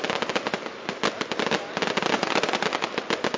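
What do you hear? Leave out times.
Professional fireworks display in its closing barrage: a dense, nonstop stream of rapid bangs and crackling from many shells going off at once.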